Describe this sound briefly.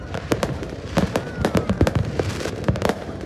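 Fireworks display.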